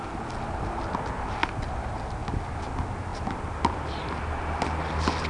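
One-wall handball rally: irregular sharp smacks of a small rubber ball off the concrete wall and the asphalt, mixed with sneaker footsteps and scuffs. A low steady rumble comes in partway through.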